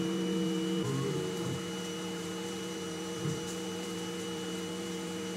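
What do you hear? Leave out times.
CNC milling machine running a job: a steady machine hum made of several held tones.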